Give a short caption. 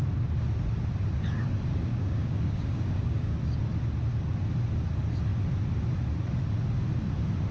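Boeing 747 cabin noise during the climb after takeoff: a steady, low drone of engines and rushing air, heard from inside the cabin at a window seat.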